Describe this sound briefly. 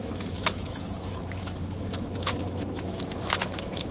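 Goats tearing and chewing fresh grass.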